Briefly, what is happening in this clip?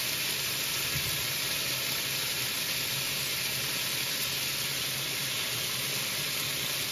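Beef strips, red bell pepper and onion sizzling as they are stir-fried in a wok, with a spatula scraping and knocking against the pan now and then.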